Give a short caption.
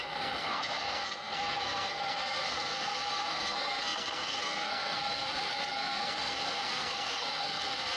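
Wood lathe running steadily while a skew chisel slices along a long spinning wooden blank, a continuous cutting hiss with a steady tone over it. The skew is cutting the wood rather than scraping it.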